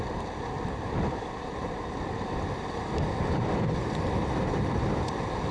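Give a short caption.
Steady wind and road noise from a moving motorcycle or scooter, with wind buffeting the microphone.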